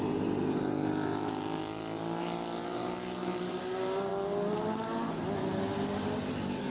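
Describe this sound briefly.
Racing motorcycle engines at speed as bikes pass one after another, their pitch rising and falling as they come and go through the corner.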